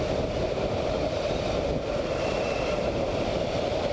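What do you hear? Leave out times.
Steady rush of wind on a wingtip-mounted camera, mixed with the Siemens-Halske Sh 14A seven-cylinder radial engine and propeller of a VL Viima II biplane, as the plane comes in low and runs out on a grass strip.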